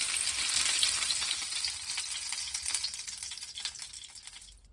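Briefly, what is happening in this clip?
Stuffed baby peppers sizzling as they fry in oil in a small nonstick pan, turned with chopsticks.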